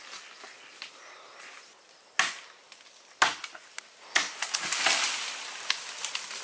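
A blade chopping into a wooden tree branch: three sharp chops about a second apart, then crackling and rustling as the branch and its leaves shake.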